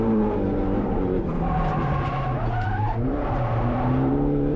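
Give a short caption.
Drift car engines revving up and easing off again and again, the pitch rising and falling throughout, with skidding, squealing tyres.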